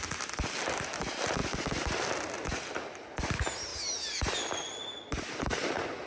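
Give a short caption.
Consumer 1.4G aerial fireworks firing.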